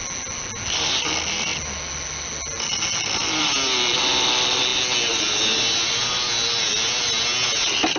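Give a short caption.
Cordless angle grinder with a cut-off disc cutting through a rusty steel pipe, the motor's pitch wavering under load.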